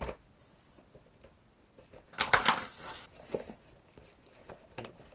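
Paper and plastic packaging being handled as a parcel is opened: a small knock, then a loud crackling rustle lasting under a second about two seconds in, followed by softer rustles.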